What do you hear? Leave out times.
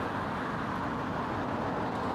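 Steady outdoor rumble of distant traffic and engines.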